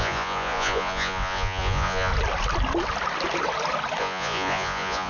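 Small stream running, a steady babbling of water, with a few light clicks over it, the sharpest about half a second in, and a brief low rumble around one and a half seconds in.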